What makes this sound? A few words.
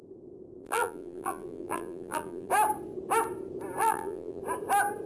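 dog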